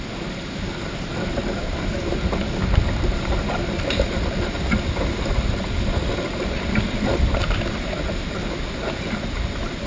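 Wind buffeting the microphone: an uneven low rumble that swells about one and a half seconds in and surges several times, with a few faint ticks.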